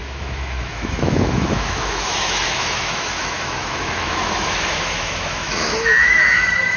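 A car driving past on the road, its tyre and engine noise swelling and then fading. Near the end comes a short, high, wavering squeal, followed by a couple of sharp clicks.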